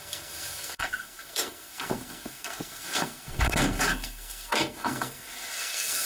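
A door being handled and shut: scattered small clicks and knocks, then a heavy thump about three and a half seconds in and a sharp latch click about a second later.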